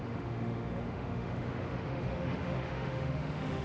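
A steady low mechanical rumble and hum with no break or change.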